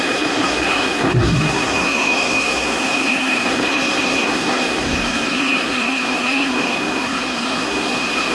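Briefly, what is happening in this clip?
Lubluelu SL60D robot vacuum running across a hard floor: a steady whir of its suction fan with a constant high whine.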